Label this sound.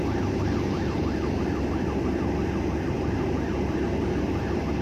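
ambulance siren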